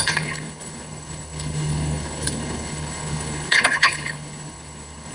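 Metal tongs clinking against a stainless-steel wok and plate as raw chicken breasts are lifted into the wok: a cluster of sharp clinks just after the start and another around three and a half seconds in, over a steady low hum.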